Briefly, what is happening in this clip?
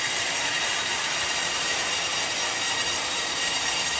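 Sawmill band saw blade running through a slab of rotting Johar wood: a steady high hiss and whine.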